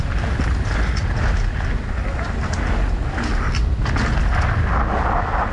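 Wind buffeting the microphone with a heavy low rumble while riding, with scattered clicks and knocks.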